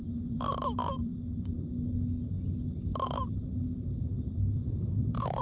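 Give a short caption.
A catfish held out of the water croaking.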